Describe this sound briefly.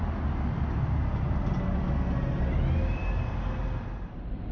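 City road traffic: buses, coaches and cars passing.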